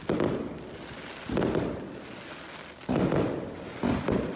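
Fireworks going off overhead: about six sharp bangs, irregularly spaced, two of them close together about three seconds in, each with a ringing tail.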